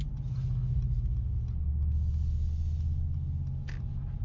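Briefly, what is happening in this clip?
Mercedes-AMG G63's 4.0-litre twin-turbo V8 running at low revs with a deep rumble, its pitch rising and falling as it is driven, with a few sharp clicks.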